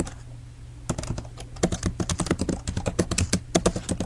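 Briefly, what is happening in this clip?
Typing on a computer keyboard: quick runs of key clicks broken by short pauses, as a terminal command is typed out.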